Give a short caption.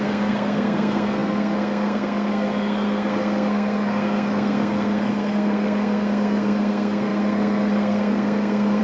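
Steady machinery drone on a car ferry's enclosed vehicle deck: a constant low hum over a wash of mechanical noise.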